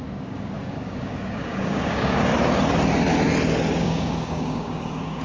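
A motor vehicle passing on the road: its engine and tyre noise grow louder to a peak about two and a half seconds in, then fade away.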